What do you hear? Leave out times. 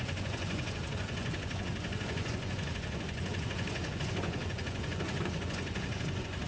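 Auto-rickshaw engine running steadily as the three-wheeler drives along, heard from inside the cab.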